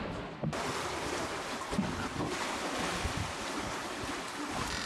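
Wind and sea water rushing past a sailing catamaran under way, with wind buffeting the microphone. There is a single short knock about two seconds in.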